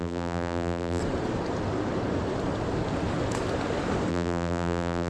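Steady rush of the fast-flowing Seti River's water, an even noise with no breaks.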